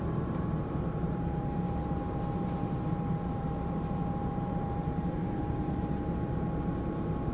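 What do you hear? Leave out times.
Steady cabin noise of an Airbus A380 in flight, heard from an upper-deck window seat: the low rumble of its Engine Alliance GP7200 engines and rushing air, with a steady high whine across it.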